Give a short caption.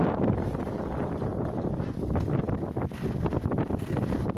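Wind rushing over the microphone of a handheld phone as the skier glides down a piste, mixed with the scraping hiss of skis on snow.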